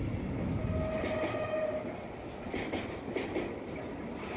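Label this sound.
freight train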